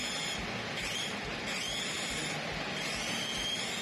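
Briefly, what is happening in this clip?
Small remote-control toy helicopter's electric motor and rotor whirring steadily.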